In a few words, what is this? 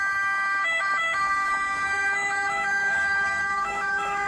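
siren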